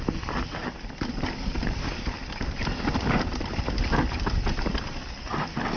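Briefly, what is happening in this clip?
Mountain bike descending a rough dirt forest trail: tyres running over dirt and stones, and the bike rattling with frequent knocks from the rough ground, under heavy wind rumble on the camera microphone.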